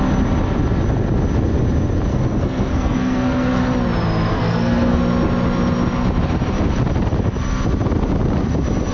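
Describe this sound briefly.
Mini jet boat's supercharged engine running hard at a steady high speed, with a thin high whine over it and a constant rush of wind and water.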